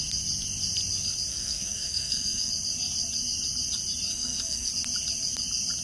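Steady high-pitched chorus of insects chirring outdoors, with a few faint sharp clicks scattered through it.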